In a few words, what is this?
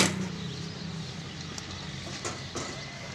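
engine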